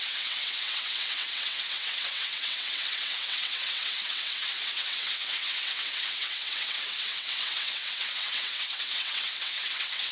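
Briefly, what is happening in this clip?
Heavy rain pouring steadily, a dense even hiss with no breaks.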